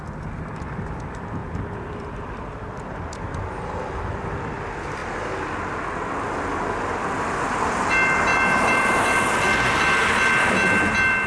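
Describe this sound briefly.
A rising rush of noise.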